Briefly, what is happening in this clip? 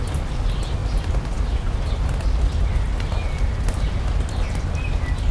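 Steady rain falling on wet asphalt and grass, with close raindrops tapping sharply and irregularly over a low steady rumble.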